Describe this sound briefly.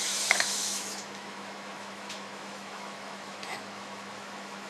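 Small metallic clicks and scrapes of a steel pick working in a Shimano BB-52/51 Hollowtech II bottom bracket cup and its cartridge ball bearing.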